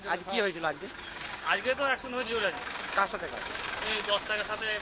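People talking, with a vehicle engine running in the background.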